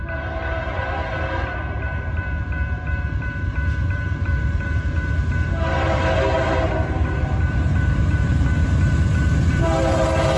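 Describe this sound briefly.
Diesel locomotive's Nathan K3LA air horn sounding three blasts for the grade crossing, the last one long and dropping in pitch as the locomotive passes. The deep rumble of the GE Dash 9-C44CW and its train grows louder beneath the horn.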